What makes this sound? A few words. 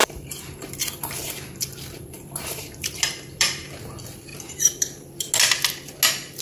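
fork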